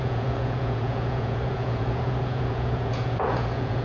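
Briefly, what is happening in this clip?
Malt tea poured into a small tasting glass.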